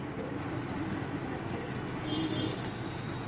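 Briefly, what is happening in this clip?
A spoon stirring thick semolina cake batter in a ceramic bowl: soft wet scraping with light clicks of the spoon against the bowl.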